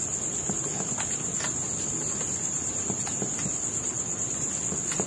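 Night insects trilling steadily at a high pitch, with sparse soft crackles and pops from a wood fire's embers.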